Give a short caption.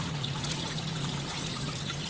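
Small garden water feature trickling and dripping steadily, under a low steady hum.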